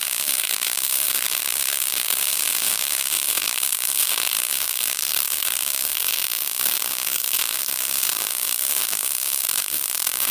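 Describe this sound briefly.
Short-circuit MIG welding arc crackling steadily while a horizontal fillet weld is run on 10-gauge steel at 18.2 volts and 225 wire feed speed.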